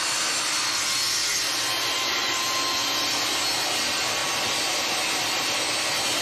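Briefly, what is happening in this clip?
A few knocks as the board is set against the fence.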